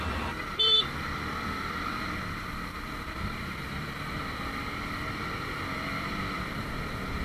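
Steady riding noise of a Honda CBR150R's single-cylinder engine and the rush of air while riding in light city traffic. About half a second in comes one short vehicle horn beep.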